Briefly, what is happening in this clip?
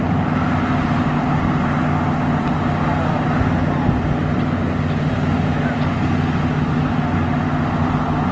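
Claas combine harvester running under load while harvesting rapeseed: a steady low engine and machine drone that grows slightly louder as the combine approaches.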